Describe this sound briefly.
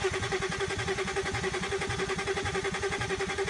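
BMW S52 inline-six turning over on the starter motor without firing.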